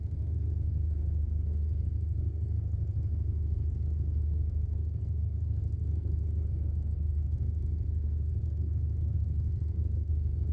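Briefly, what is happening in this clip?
Boat engine running steadily under way, a deep even drone.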